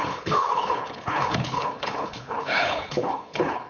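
A pet dog making excited greeting noises close to the microphone, in a string of short bursts.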